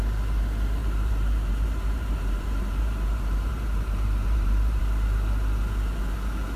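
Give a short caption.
Steady low rumble of a Mercedes-Benz car driving along a road, heard from inside the cabin: engine and tyre noise at an even cruising speed.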